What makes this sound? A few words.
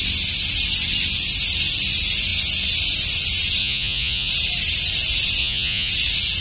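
cicada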